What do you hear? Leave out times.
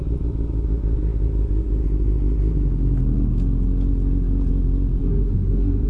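Honda CB600F Hornet's inline-four engine running at low road speed, its pitch rising and falling with the throttle.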